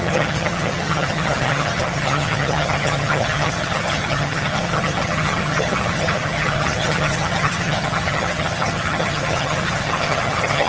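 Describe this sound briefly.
Steady rush of running water from a stream, even and unbroken, with no distinct knocks or splashes.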